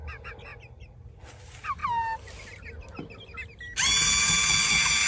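Hens making soft, short clucks, with one falling squawk about one and a half seconds in. About three and a half seconds in, the electric motor of a Run-Chicken automatic coop door starts suddenly and runs with a steady whine.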